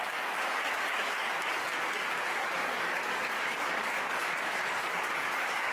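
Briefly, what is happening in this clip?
Audience applauding: long, steady clapping that starts abruptly and holds at an even level without a break.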